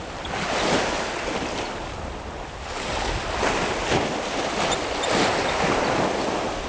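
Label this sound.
sea waves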